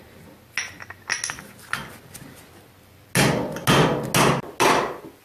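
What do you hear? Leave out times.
Irregular metallic knocks and clinks of tools on a Showa motorcycle rear shock body as it is taken apart at the seal head, some with a short ringing ping.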